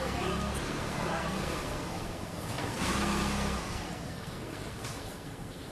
People chatting. Birds tweeting in the background.